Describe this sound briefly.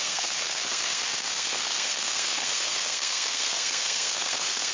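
Small waterfall pouring down a mossy rock face and splashing onto gravel: a steady, even rush of falling water.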